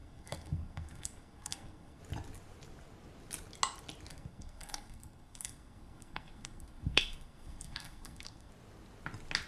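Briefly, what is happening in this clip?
Plastic wrapping crinkling as blocks of cream cheese are tipped into a glass bowl.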